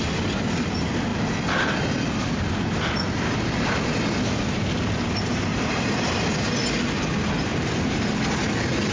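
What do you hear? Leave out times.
Freight train cars rolling past, a steady loud rumble of wheels on the rails with clickety-clack over the rail joints.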